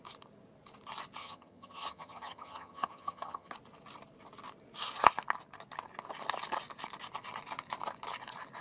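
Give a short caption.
A thin metal tool stirring thick gypsum plaster paste in a thin plastic cup, with rapid scraping and clicking against the cup's walls and bottom.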